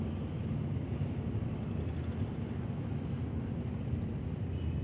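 Steady low rumble of wind buffeting the microphone, mixed with general harbourside noise.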